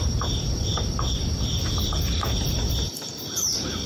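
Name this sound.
cricket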